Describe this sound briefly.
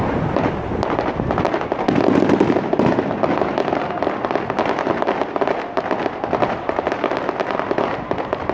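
Fireworks display: aerial shells bursting in a dense, continuous run of bangs and crackling.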